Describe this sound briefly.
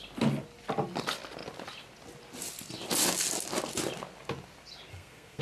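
Handling noises while working on a pine board box.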